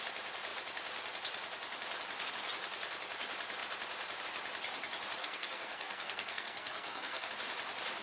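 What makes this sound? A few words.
engine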